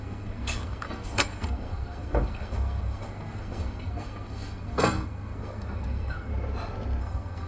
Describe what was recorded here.
Inside the cafeteria in Baltimarket(Baltijaam). Sounds of myself and other customers eating. (jaak sova)